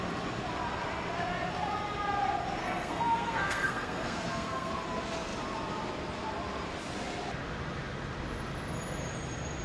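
Steady road traffic noise from cars and trucks moving along a busy terminal curbside roadway, a continuous low rumble and hiss.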